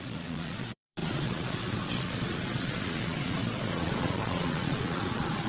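Steady outdoor background noise, a low rumble with hiss over it, broken by a short gap of complete silence about a second in.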